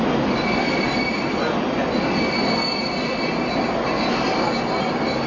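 Inside a diesel railcar: the train is rolling and slowing to a stop beside another train, with steady running rumble and a faint high wheel or brake squeal over most of it.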